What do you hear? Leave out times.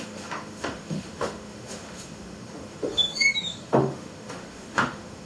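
Closet door handled repeatedly: the knob and latch clicking, the door knocking as it is pushed open and shut.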